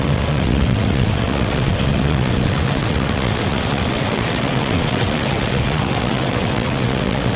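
Steady low rumble of wind buffeting the microphone outdoors, with no distinct events.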